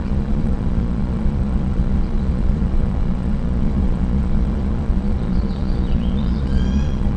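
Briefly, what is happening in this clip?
Steady low rumble of urban background noise: traffic or building machinery.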